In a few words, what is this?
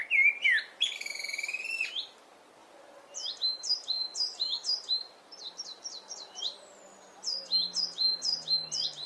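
songbird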